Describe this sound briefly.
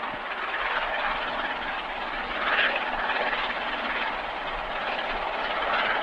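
Peppercorn A1 Pacific steam locomotive 60163 Tornado working up a steep climb at speed with a passenger train. Its exhaust and the coaches running on the rails make a steady noise that grows gradually louder as the train draws nearer.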